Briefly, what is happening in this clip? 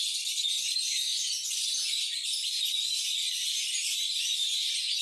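Lovebird ngekek: a long, unbroken, high-pitched chattering trill, kept up at a steady level with only very short breaks.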